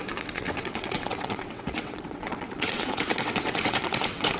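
Crinkly plastic flour bag crackling as it is squeezed and shaken to pour flour into a glass bowl: rapid irregular crackles, thicker and louder from a little past halfway.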